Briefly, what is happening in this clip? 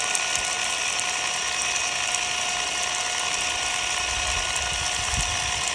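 Ryobi cordless impact driver running steadily with no load.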